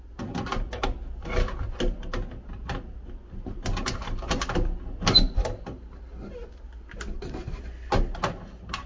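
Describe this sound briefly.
Irregular clicks, taps and light metallic rattles of hands and tools working among wiring and sheet-metal brackets inside an air handler cabinet.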